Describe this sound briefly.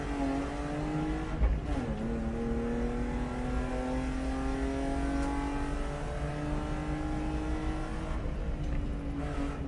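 BMW E36 320i's 2.0-litre straight-six racing up a hillclimb, revs climbing through the gears.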